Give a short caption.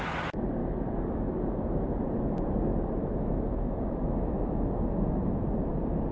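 Airbus A330 jet engines on final approach: a steady rush with a faint whine that slowly falls in pitch, growing louder as the airliner comes nearer.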